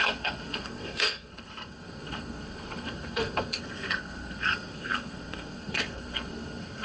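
Sipping through a straw from an ice-filled plastic tumbler, followed by a few sharp clicks and knocks, the loudest about a second in.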